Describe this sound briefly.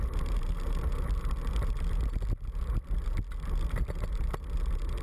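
Loud, steady rumble of a two-dog scooter rolling fast over a dirt track, heard through the handlebar-mounted camera with wind and road vibration on the microphone.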